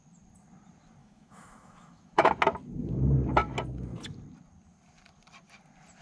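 A quick run of sharp clicks from a baitcasting rod and reel being handled, followed by a low rumble of handling noise with a couple more clicks in it.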